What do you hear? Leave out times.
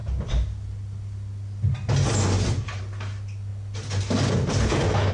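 Fridge door opened and things handled inside.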